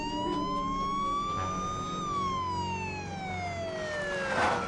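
Police car siren wailing: one slow rise in pitch, a slow fall, then beginning to rise again near the end. A short burst of noise comes about four and a half seconds in.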